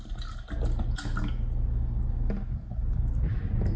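Water poured from a plastic bottle into a clear plastic cup and then into a small plastic cup, splashing and dripping, with a few light clicks as the bottle is handled.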